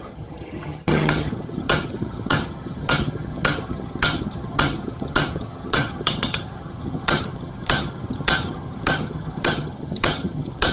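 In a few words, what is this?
hammer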